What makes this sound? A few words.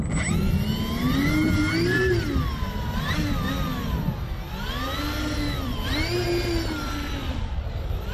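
RC plane motor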